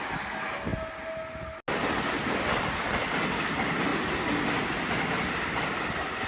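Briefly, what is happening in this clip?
JR West 223/225-series electric trains running at speed: a train rushes through with a rapid, uneven clatter of wheels over the rail joints.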